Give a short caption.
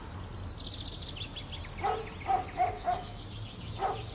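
Birds chirping over a steady low hum.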